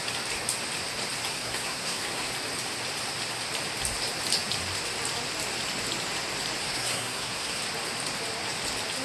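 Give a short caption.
Steady rain falling, an even hiss with many small sharp drop ticks scattered through it.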